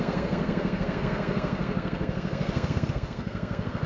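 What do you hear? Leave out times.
Go-kart engine running hard, heard from the driver's seat with rushing wind on the microphone.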